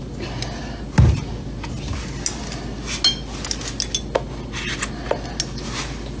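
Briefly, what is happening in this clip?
Set of metal measuring spoons clinking and jangling as they are handled.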